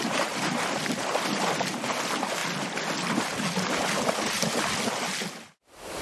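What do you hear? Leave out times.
Rushing water at a river barrage.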